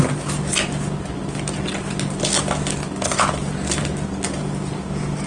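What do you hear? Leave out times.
Hands squeezing and kneading sticky glitter-glue slime in a plastic bowl, as the glue is just starting to thicken: faint, scattered squishes and crackles.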